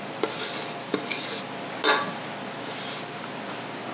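Spatula scraping thick nut filling out of a stainless steel mixing bowl, with two light clicks and then one sharp metallic knock with a short ring about two seconds in.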